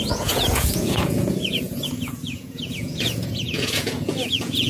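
A brood of ducklings peeping in short, high, falling chirps, about three a second, over a mother hen's low clucking. A sharp knock about a second in.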